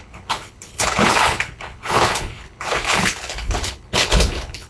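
Plastic zip-top freezer bag of chopped red bell pepper being handled, crinkling in several rustling bursts about a second apart, with a short low thump near the end.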